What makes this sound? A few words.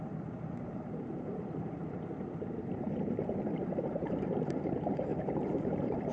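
scuba bubbles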